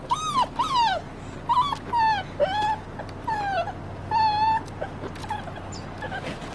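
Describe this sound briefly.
Brittany dog whimpering.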